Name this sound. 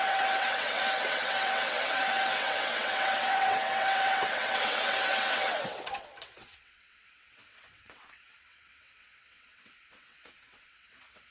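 hair dryer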